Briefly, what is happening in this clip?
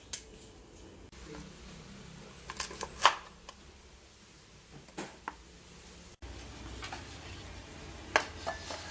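Cleaver cutting through roast pork with crisp skin on a bamboo cutting board: a string of separate crunching cuts and knocks of the blade against the wood, ending with the blade scraping the cut pieces off the board.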